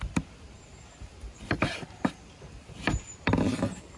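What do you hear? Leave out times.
Chef's knife chopping tomatoes on a wooden cutting board.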